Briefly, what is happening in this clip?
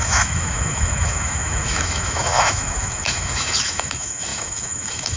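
Sharp plastic clicks as the snap-shut halves of a plastic air-layering ball are pried open.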